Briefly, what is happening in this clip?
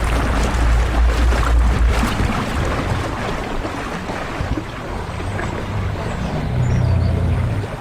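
Water splashing and lapping against the aluminium hull of a small electric boat moving along a canal.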